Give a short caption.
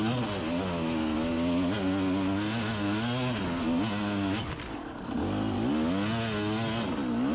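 Off-road enduro motorcycle engine revving up and down continuously as the throttle is opened and closed.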